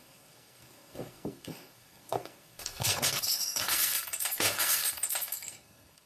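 Glass breaking: a few light knocks, then about three seconds of glass smashing and shards clattering on a floor, cutting off suddenly.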